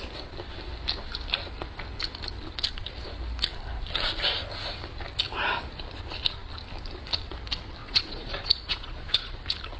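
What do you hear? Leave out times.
Close-miked biting and chewing of boiled sweet corn on the cob: kernels crunched off the cob, a steady run of many small crisp clicks and crackles.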